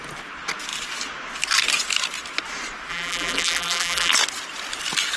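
A series of short, sharp scrapes and snaps from fire-lighting work in a campfire pit, spaced irregularly, the loudest about four seconds in.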